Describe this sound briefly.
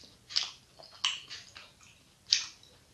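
Close-up eating sounds: chewing a mouthful of rice with dal, heard as an irregular string of short, wet mouth clicks and smacks.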